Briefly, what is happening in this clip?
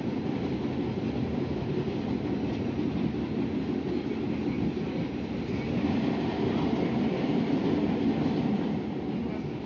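R68A subway train running at speed, heard from on board.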